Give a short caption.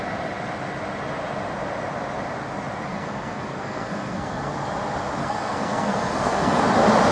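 Double-headed LMS Stanier Black Five 4-6-0 steam locomotives passing with their train.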